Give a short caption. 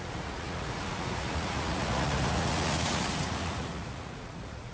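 Sea surf.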